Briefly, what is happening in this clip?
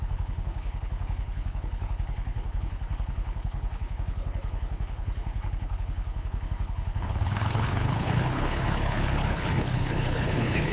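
Quad bike engine running steadily at idle.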